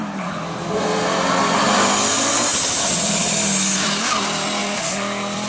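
Audi Quattro A2 Group B rally car's turbocharged inline five-cylinder engine under hard throttle through a hairpin, getting louder about half a second in, its pitch dipping and rising with the throttle. Tyres squeal as the car slides through the corner around one and a half to three and a half seconds in, and there is a sharp crack about four and a half seconds in.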